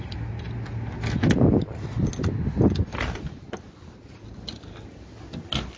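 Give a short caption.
Keys jangling and a front-door deadbolt and knob being worked.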